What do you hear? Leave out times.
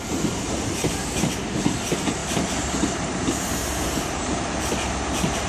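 InterCity 125 High Speed Train's Mark 3 coaches rolling past at low speed, wheels clicking over the rail joints.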